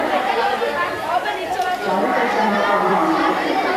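Chatter of a crowd of schoolchildren talking at once, many overlapping voices with no single speaker standing out.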